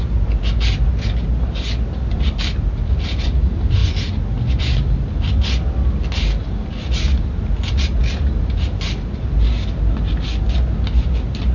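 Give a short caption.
A carrot being grated on a handheld grater.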